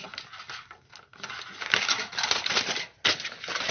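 Aluminium foil crinkling in irregular crackly bursts as it is pressed and folded by hand around a plastic model horse, loudest about two seconds in.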